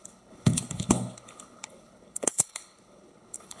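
Sharp metallic clicks of 1911 pistols being worked by hand: the hammer is cocked from its half-cock notch and the parts clack. About eight separate clicks, a pair near the start and a quick cluster past the middle.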